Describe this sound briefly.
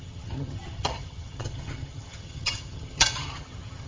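Metal spatula scraping and knocking against a wok as squid is stir-fried, over a steady frying sizzle and a low rumble.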